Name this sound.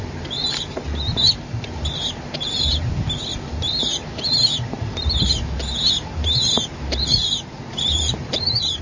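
pigeon chick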